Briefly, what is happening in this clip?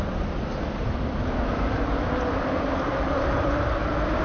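Riding a bicycle in the rain: a steady low wind rumble on the microphone and road noise, with a hum that slowly rises and falls in pitch, and a few sharp clicks.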